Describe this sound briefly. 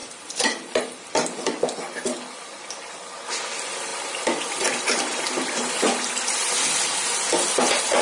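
Onion, garlic and green chilli paste sizzling as it fries in hot mustard oil in a kadhai.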